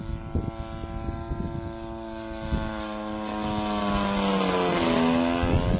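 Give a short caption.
Engine and propeller of a GoldWing 35%-scale Sbach radio-control aerobatic airplane flying past. The steady drone grows louder as the plane approaches.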